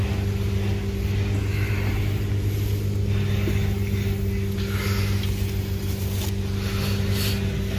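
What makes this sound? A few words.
car engine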